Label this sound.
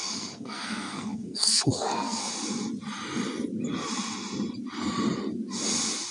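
footsteps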